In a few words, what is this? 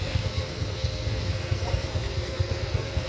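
frying oil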